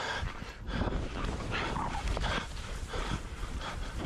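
Skis hissing and scraping over thin early-season snow in uneven surges as the skier turns, over a steady low rumble of wind on the microphone.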